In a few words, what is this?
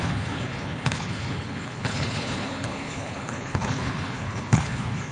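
basketball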